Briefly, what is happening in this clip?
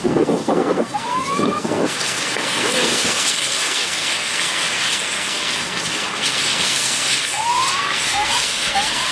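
Burning semi-truck cab giving a steady roar of flame with occasional sharp crackles.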